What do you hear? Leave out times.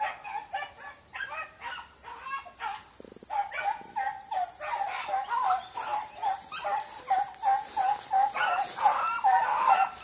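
A pack of beagles baying and yelping, many short overlapping calls following one another without a break.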